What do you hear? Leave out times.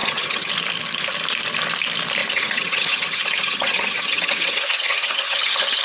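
Dried salted threadfin bream frying in hot oil in a wok.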